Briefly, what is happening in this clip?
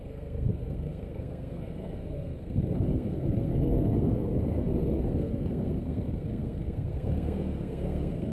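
Nissan Navara D22 4WD's engine running as the vehicle crawls slowly along a rough dirt track, heard from outside on the bonnet.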